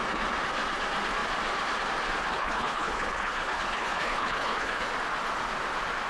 River Dart, Colston Rd, Buckfastleogh, Devon, UK - Landscape01 RiverDart SteamTrain
recorded under the steam railway bridge on the River Dart, Colston Rd, Buckfastleigh